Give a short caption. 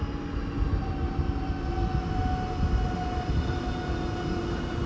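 Train running through the station: a heavy low rumble.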